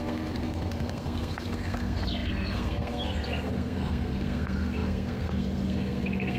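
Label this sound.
bird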